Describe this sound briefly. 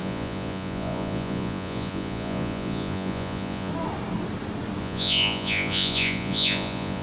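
Outdoor ambience of a steady, high insect drone with scattered short chirps.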